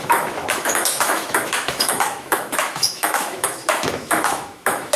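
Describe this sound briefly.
Table tennis ball clicking off the bats and bouncing on the table during a rally. A few scattered bounces come first.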